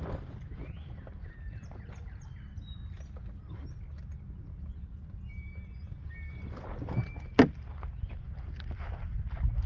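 Outdoor background with a steady low rumble and a few short, thin bird chirps in the middle. A single sharp knock about seven and a half seconds in is the loudest sound.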